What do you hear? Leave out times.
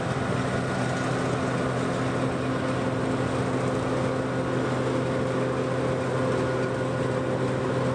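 John Deere 9550 combine running under load as it picks up and threshes swathed rye: its 8.1-litre PowerTech diesel engine and threshing machinery make a steady drone with constant humming tones.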